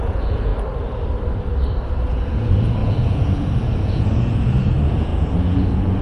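Steady street traffic rumble, with a vehicle engine growing louder in the second half.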